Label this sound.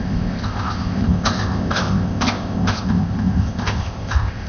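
trowel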